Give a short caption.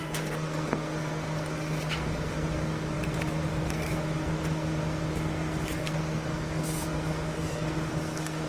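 Steady machine hum with a strong low tone, broken by several sharp clanks and knocks from a metal pizza pan being handled and a rocker blade cutting a pizza on a wooden board.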